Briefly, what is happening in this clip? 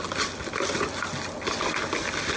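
A paper parcel being crumpled and torn open by hand: irregular crinkling and rustling with sharp crackles and rips as the wrapping is pulled apart.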